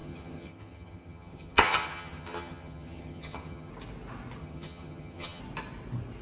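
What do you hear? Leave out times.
Tableware clinking as people eat: spoons and chopsticks tapping ceramic bowls, plates and a glass-topped table.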